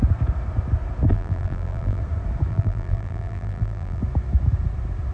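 Steady machinery hum in a boat's engine room, under an uneven low rumble with irregular soft thumps.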